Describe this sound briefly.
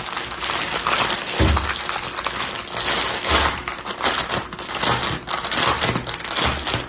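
Plastic packaging of a diamond painting kit's drill bags crinkling and rustling in irregular bursts as the wrapped bundle is handled and opened.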